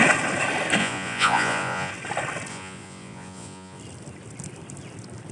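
Shallow water splashing and sloshing as hands churn and throw it, loudest over the first two seconds with one sharp splash, then settling to faint trickling.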